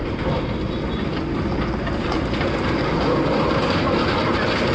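Large steel walk-in wheel turning on its rollers as a person walks and runs inside it: a steady rumbling rattle that grows a little louder.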